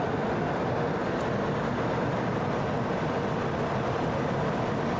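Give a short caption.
Steady, loud cockpit noise of a Boeing 707 in flight: a constant rush of engine and airflow noise.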